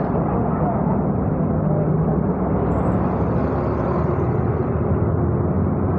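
Steady low rumble of roadside traffic and running vehicle engines, with faint voices underneath.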